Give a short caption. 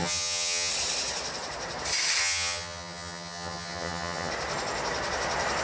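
Norfolk Southern GE diesel freight locomotive running while the train stands, a steady low rumble.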